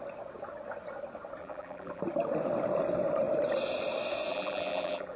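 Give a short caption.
Scuba diver breathing through a regulator underwater.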